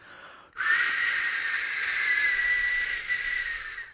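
A person making a long, steady hiss through the teeth, a snake-like 'ssss' with a faint whistle in it. It starts just under a second in and lasts about three seconds.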